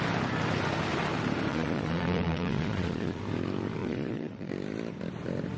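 Dirt bike engine revving up and down as the bike rides through deep mud, over the steady hiss of heavy rain.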